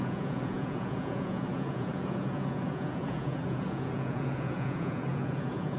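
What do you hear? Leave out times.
Subway train running in an underground station: a loud, steady rumble that holds evenly, with no break.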